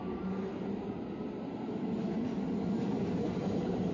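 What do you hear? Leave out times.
R46 subway train pulling out of the station. Its traction motors whine upward in pitch as it accelerates, and the wheels clatter over the rail joints as the cars pass. The sound builds to a peak.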